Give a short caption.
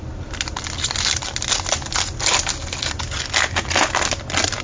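A Topps Chrome trading-card pack's foil wrapper being torn open and crinkled by hand.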